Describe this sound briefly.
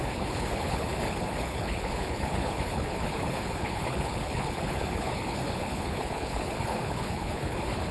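Steady wind rushing over the microphone outdoors.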